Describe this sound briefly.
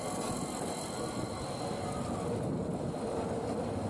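Toei Arakawa Line 8800-series tram running past on street track: a rumble and clatter of steel wheels on rail.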